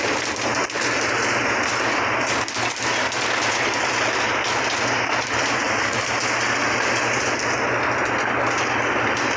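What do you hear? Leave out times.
Hail falling with rain: a steady, dense patter on paving and surfaces, with many sharper ticks from single hailstones striking.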